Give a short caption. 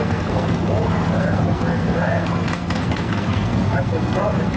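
Antique farm tractors driving slowly past one after another, their engines running steadily at low speed, with a crowd talking in the background.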